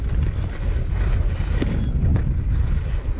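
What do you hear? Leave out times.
Wind buffeting the helmet-mounted GoPro's microphone during a downhill ski run, a loud low rumble mixed with the hiss and scrape of skis on snow.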